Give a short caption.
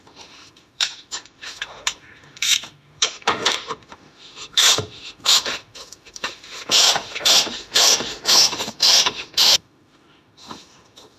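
Socket ratchet clicking and steel tools clinking while subframe bolts are worked loose under a car.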